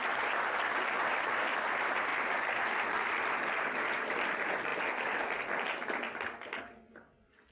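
A large audience applauding, starting at once and dying away about six and a half seconds in.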